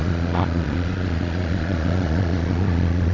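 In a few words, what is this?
car engine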